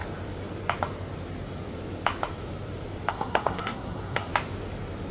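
Remote-control buttons clicking as they are pressed to step down a recorder's on-screen list. The presses come mostly as quick pairs of clicks, with a faster run of several clicks about three seconds in, over a faint low hum.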